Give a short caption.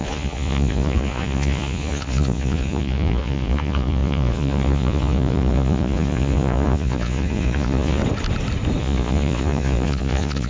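Wind buffeting a GoPro's microphone during a fast mountain-bike descent, over the steady rumble of tyres on a dirt trail and scattered knocks and rattles from a 2022 Giant Trance X 29 full-suspension bike.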